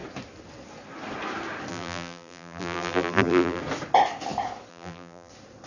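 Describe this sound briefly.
Paddles scraping and sloshing through thick, hot sugarcane syrup in a wooden trough.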